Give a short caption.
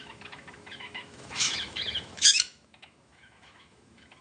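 Lineolated parakeets giving short, scattered chirps.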